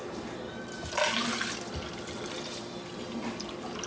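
Rice water poured from a mason jar into a funnel set in a plastic bottle: a brief splash about a second in as the water first hits the funnel, then a soft steady trickle.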